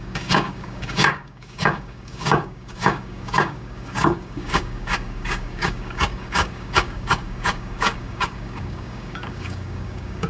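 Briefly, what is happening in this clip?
Kitchen knife chopping an onion on a wooden cutting board.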